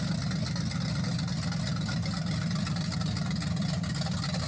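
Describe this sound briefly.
GM ZZ454 big-block V8 in a 1950 Chevy 3100 pickup running loud as the truck pulls out and drives off on its first drive.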